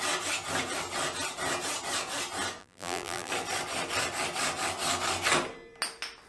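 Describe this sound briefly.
Japanese double-edge pull saw cutting across the grain of a wooden ball with its crosscut edge, in rapid, even strokes.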